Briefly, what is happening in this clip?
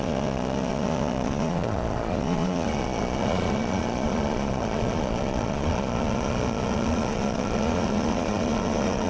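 Suzuki DL650 V-Strom's V-twin engine running under way at road speed, heard from on the bike with wind rush over the microphone.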